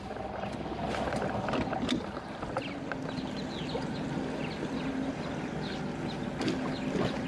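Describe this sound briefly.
Mercury 150 four-stroke outboard idling steadily while the boat creeps toward the trailer.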